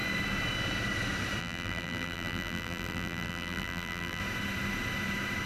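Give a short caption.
Aircraft turbine engines and rotors running steadily inside the cockpit, a constant high whine over a deeper drone.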